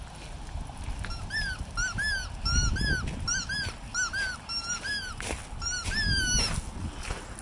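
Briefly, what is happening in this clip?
Squeaky dog toy squeaked over and over.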